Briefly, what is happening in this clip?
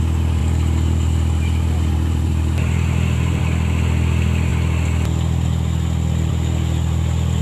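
A passenger boat's engine running steadily under way, a deep, even drone, with water rushing and splashing along the hull.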